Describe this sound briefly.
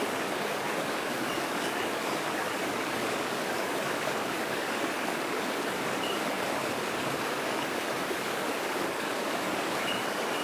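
Fast-flowing creek rushing steadily over rocks and through whitewater. Faint, short, high single notes of bell miners (bellbirds) sound now and then over the rush.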